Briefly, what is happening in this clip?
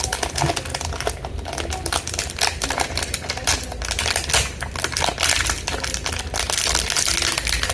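A small blind-bag wrapper being crinkled and torn open by hand.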